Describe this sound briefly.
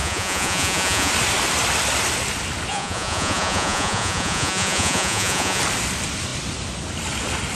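Small ocean waves washing in.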